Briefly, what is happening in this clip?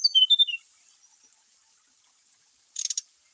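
Brown-chested jungle flycatcher singing.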